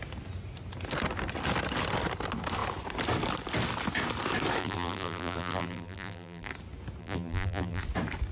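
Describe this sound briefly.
A clear plastic bag of fertilizer granules crinkling as it is handled.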